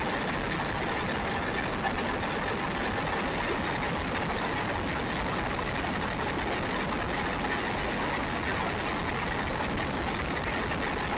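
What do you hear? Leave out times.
RC buggy's motor and gears whining steadily, its pitch creeping slowly up, over a constant rush of tyre and wind noise on the rough road, heard from a camera mounted on the car.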